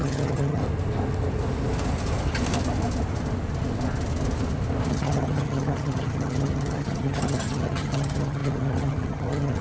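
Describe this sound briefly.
Class 14 diesel-hydraulic locomotive's Paxman Ventura V6 diesel engine running steadily under way, heard from the cab along with the train's running noise.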